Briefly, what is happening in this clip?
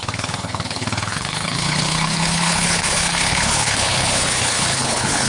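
ATV engine running while plowing snow with a front blade, its pitch rising and falling as the throttle opens and closes.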